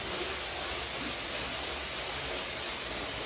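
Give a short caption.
Spray wand on a hose blasting a steady jet of water into a wool-pile area rug to flood-wash it, a loud even hiss.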